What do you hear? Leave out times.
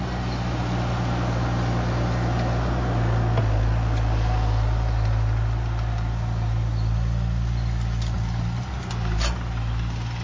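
A compact construction machine's diesel engine running steadily.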